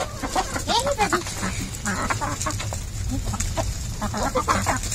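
A flock of chickens clucking quietly, with many short calls that rise and fall scattered through.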